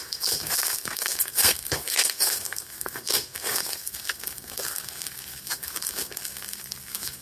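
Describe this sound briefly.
Hands squishing, stretching and pressing glossy slime, making sticky clicks and pops.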